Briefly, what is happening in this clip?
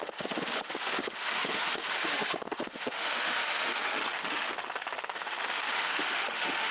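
Light helicopter in flight heard from inside the cabin: steady engine and rotor noise with a rapid, regular chop from the main rotor blades.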